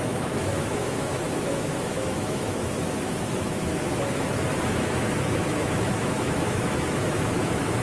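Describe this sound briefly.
Whitewater rushing over rocks in a river rapid: a loud, steady rush of water.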